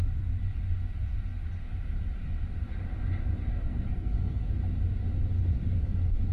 Kelmė, Lithuania, light tower
contact microphones on metallic constructions of some abandoned light tower
Šiaulių apskritis, Lietuva, 23 July, ~14:00